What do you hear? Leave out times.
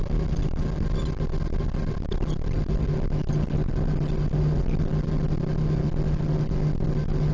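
Car engine running, a loud steady low hum heard inside the cabin.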